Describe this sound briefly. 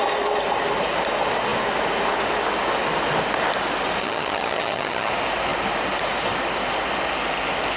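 Electric passenger trains rolling slowly through a station, with clattering wheels on the rails.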